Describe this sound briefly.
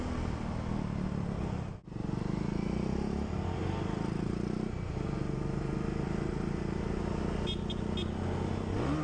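Motorcycle engine running while riding at speed.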